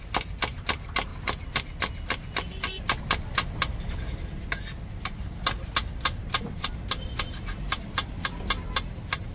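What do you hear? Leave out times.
Large kitchen knife chopping onion, carrot and cabbage on a stone slab.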